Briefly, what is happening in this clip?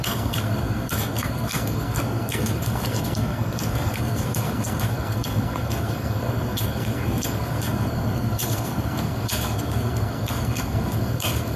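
Close-miked chewing of sausage and raw vegetables: scattered sharp mouth clicks and crunches over a faint steady hum.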